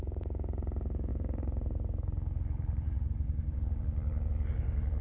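Rescue helicopter approaching: a fast, even rotor beat with a steady engine tone, getting louder toward the end.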